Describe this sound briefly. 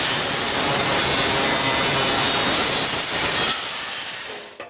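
Electric angle grinder with a cutoff wheel slicing through a thin aluminum heat shield.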